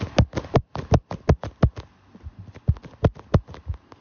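Rapid sharp tapping close to the microphone, about six taps a second, in two runs with a short break about two seconds in.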